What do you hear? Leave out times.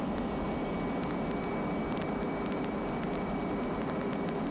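Loud, steady drone of an aircraft engine heard from on board, with rushing wind and a steady high whine on top.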